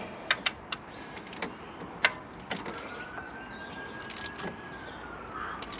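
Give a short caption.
Torque wrench ratchet clicking in short runs as an alternator mounting bolt is tightened to torque.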